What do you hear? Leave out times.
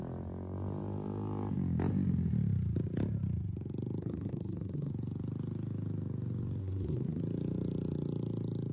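Small motorcycle engine running as the bike is ridden past.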